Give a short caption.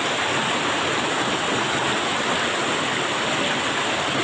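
Shallow, rocky mountain stream rushing and splashing over boulders and stones: a steady, even rush of running water.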